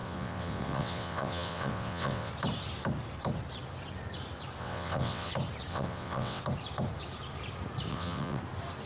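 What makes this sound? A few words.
hammer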